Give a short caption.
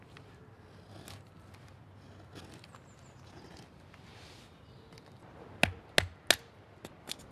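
Wooden baton knocking on wood to split kindling.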